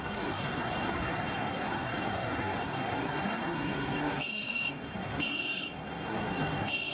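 Diesel engines of a combine harvester and a mired tractor running hard under load as the combine tries to drag the tractor out of deep mud. Three short, high beeps sound in the second half.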